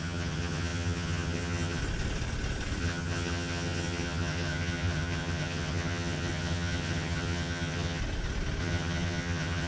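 Boat engine idling as a steady low rumble, with a thin steady whine over it from the electric deep-drop reel as its spool turns.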